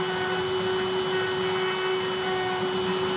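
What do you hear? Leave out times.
Piranha desktop CNC router V-carving letters into a wooden board: the router motor runs with a steady whine over the noise of the bit cutting, while short higher tones come and go as the machine moves the bit between strokes.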